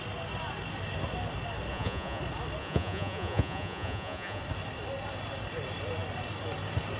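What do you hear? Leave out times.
A football being kicked around on grass.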